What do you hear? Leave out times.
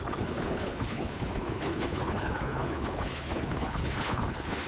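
Small motorboat running over the open sea: a steady engine rumble mixed with rushing water and wind buffeting the microphone, with scattered sharp knocks.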